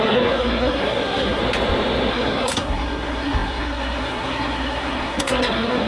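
Steady whir of cooling fans with a low hum while a solid-state UHF amplifier is keyed at full output, about 250 watts, on an FM carrier. There are a few faint clicks about one and a half, two and a half and five and a half seconds in.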